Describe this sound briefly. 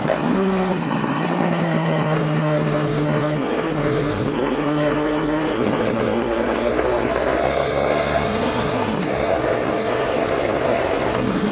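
Sport motorcycle engine at high revs lapping a race track, its pitch climbing again and again and dropping sharply at each upshift, sliding down under braking into corners. A constant rush of wind runs under it.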